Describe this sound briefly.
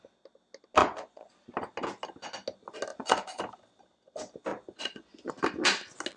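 Plastic snap-lock lids being pressed onto glass meal-prep containers: an irregular run of sharp clicks and clacks as the locking tabs are snapped shut and the containers are handled.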